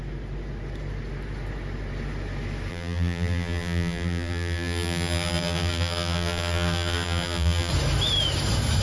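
Engine running steadily with a low hum that gets louder about halfway through. A brief high chirp sounds near the end.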